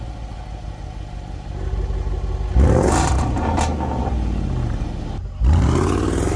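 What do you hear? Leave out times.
Jaguar F-Pace SVR's supercharged 5.0-litre V8 exhaust on a cold start.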